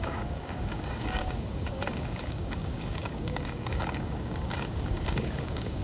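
Steady low rumbling outdoor noise, with scattered clicks and crackles throughout and a few faint, brief squeaky glides in the first half.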